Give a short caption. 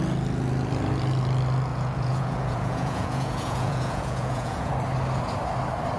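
Steady tyre and engine noise of cars passing on a multilane highway.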